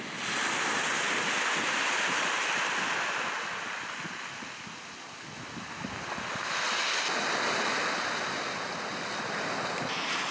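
Surf breaking on the shore with wind buffeting the microphone, the rushing noise swelling twice and easing between.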